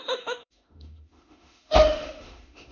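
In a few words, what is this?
laughter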